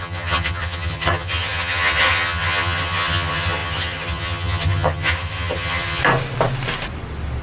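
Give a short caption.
Beaten egg sizzling in hot oil in a stainless steel wok while a spatula scrambles it, with scattered scrapes and knocks of the spatula against the pan.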